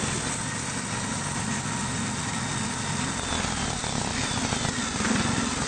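Portable bandsaw mill sawing a white ash log: the mill's small gasoline engine running under load with the band blade hissing through the wood. The sound is steady and cuts off suddenly near the end.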